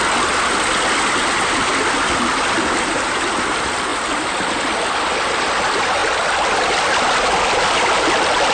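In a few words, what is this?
falling water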